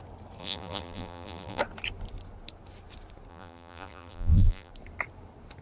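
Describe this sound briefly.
Scattered small clicks and taps of pliers working a squeeze-type spring hose clamp onto the fuel hose at an outboard's fuel filter, with one dull thump late on.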